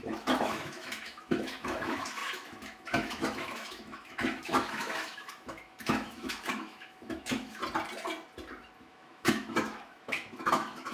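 Rubber plunger pumped up and down in a toilet bowl, water sloshing and gurgling down the drain with each stroke, about one stroke a second. The plunging clears most of the water out of the bowl.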